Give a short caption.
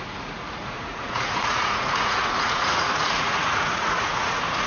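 A model train running on the layout's track: a steady metallic rumble of wheels on rail and the locomotive's motor, with light clicking.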